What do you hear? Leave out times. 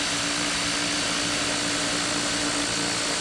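Two Ryobi 18V cordless impact drivers, a P263 with a 3/8-inch anvil and a P236 with a 1/4-inch hex, hammering together at full speed as they drive long screws into a wooden log round. Loud and steady.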